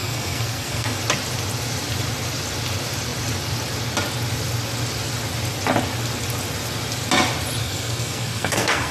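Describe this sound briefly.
Flour-coated chicken pieces deep-frying in hot oil in an aluminium wok: a steady sizzle.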